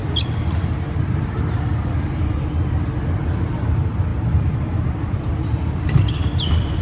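Steady low rumble of a large sports hall during badminton play. Sneakers squeak on the wooden court with sharp hits about half a second in and again near the end, where a brief sharp spike is the loudest moment.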